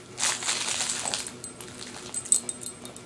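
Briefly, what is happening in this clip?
A small dog rolling off its back and sitting up on carpet.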